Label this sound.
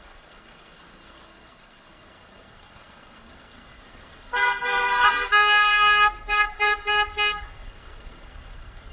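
vehicle horn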